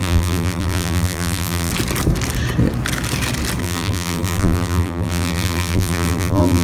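Clear plastic bag holding spare shoelaces crinkling as it is handled, with a few knocks along the way.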